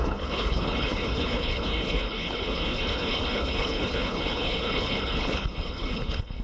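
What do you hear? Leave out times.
Steady rush of wind and road noise from riding a Specialized Tarmac Sport road bike at speed.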